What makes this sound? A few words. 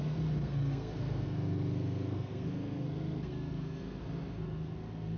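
motor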